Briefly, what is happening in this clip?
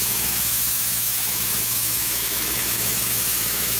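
A few faint clicks.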